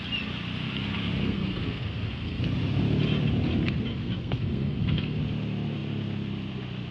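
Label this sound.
car engine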